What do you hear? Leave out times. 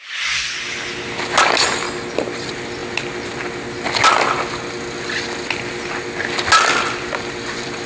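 Softball bat hitting pitched softballs.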